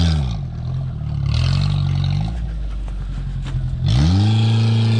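Modified Dacia 1310's engine, just started, being revved: the revs drop back to a steadier, lower run, then rise again about four seconds in.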